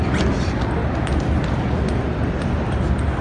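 Table tennis balls clicking off tables and paddles at irregular moments from many games around the hall, over a steady low background hum.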